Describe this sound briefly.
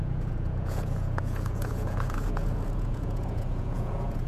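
Car engine running with a steady low hum, heard from inside the vehicle, with a few sharp clicks over it.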